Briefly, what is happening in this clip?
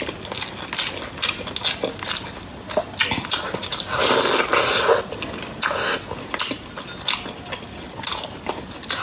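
Close-up eating sounds: chewing and biting of food, with frequent sharp clicks of chopsticks against a ceramic bowl and a few longer, noisier mouthfuls.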